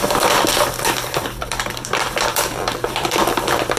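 Plastic beef jerky pouch crinkling and rustling as it is handled and turned, with irregular crackles and a few sharper ones.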